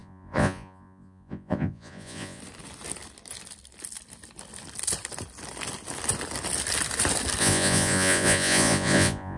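Two sharp hammer blows on a quench-crazed fused-glass puddle inside a plastic zip bag, one right at the start and one under a second later. Then a crinkling, crackling run of plastic bag and snapping glass shards as hands bend the bagged glass, which breaks up easily along its crazing. It grows louder and stops suddenly near the end.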